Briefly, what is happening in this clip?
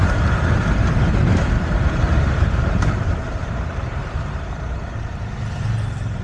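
Honda NC750X parallel-twin motorcycle engine running steadily under way, with wind noise.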